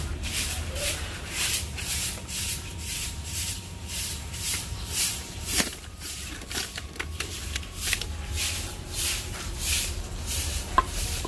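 A cloth wiping over the plastic case of an Amaron car battery in quick repeated strokes, about two a second, drying it off after its cells were refilled. There are a couple of sharp clicks, one about halfway and one near the end.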